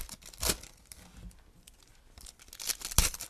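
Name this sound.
card pack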